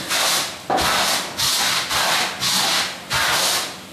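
A wide block brush's bristles sweeping limewash paint across a wall, in about six even strokes of roughly half a second each, as the edges of a third coat are feathered out.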